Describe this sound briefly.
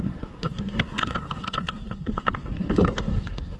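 Mountain bike riding down a dirt forest trail: tyres rolling over dirt and roots and the bike clattering with many irregular knocks and rattles over the bumps, with a low rumble of wind on the microphone.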